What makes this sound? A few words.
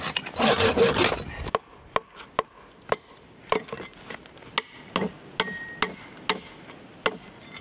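saw and hatchet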